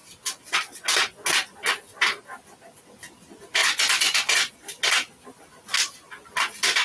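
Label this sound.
plastic sheet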